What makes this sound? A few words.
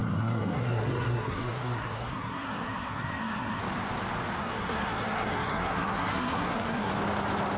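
truck engine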